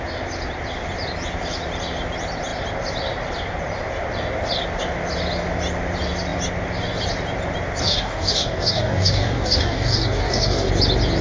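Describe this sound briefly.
Small birds chirping over and over.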